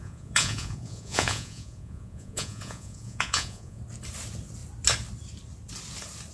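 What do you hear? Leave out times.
A long-handled hoe chopping and scraping into dry soil and weeds.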